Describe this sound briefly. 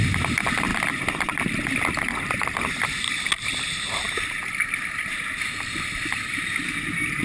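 Scuba regulator breathing heard through a GoPro's waterproof housing.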